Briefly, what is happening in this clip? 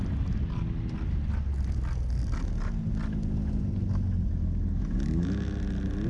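Off-road vehicle engine running under load, its pitch rising and falling with the throttle.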